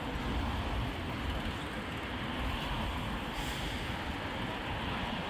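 City traffic noise: cars and other vehicles passing through a busy intersection, with a steady low rumble of engines and tyres.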